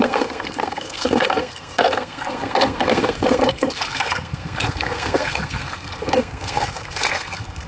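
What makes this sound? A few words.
water splashing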